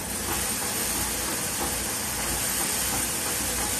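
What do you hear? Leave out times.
An 1835 throstle spinning frame running, driven by turning its wheel by hand: its rows of spindles and rollers whir with a dense, rapid clatter.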